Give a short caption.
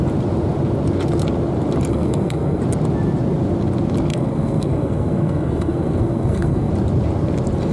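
Two cats chewing dry kibble: a scatter of small, sharp crunches at irregular intervals, over a steady low background rumble.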